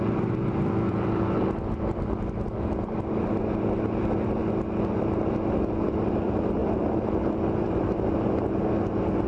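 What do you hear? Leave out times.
Powered parachute's engine and propeller running steadily in flight, heard from on board.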